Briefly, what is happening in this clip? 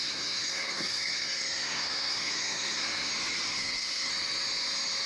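Bissell Lift-Off Deep Cleaner Pet upright carpet cleaner running steadily through a cleaning pass over carpet: a loud, even suction-motor noise with a high whine.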